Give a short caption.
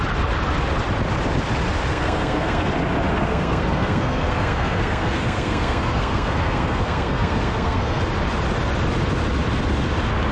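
Sodikart rental kart engine running at racing speed, heard from onboard, its faint note shifting in pitch through the corners under heavy wind buffeting on the microphone.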